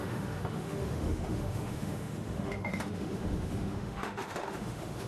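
Kitchen clatter: dishes, pans and utensils clinking over a steady hiss, with a few sharp clinks about three seconds in and a burst of clatter near the end.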